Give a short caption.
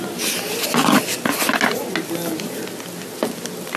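Hands squeezing and kneading a crumbly dough of cornstarch and shampoo, giving irregular crunchy crackles and sharp clicks with soft rustling between them.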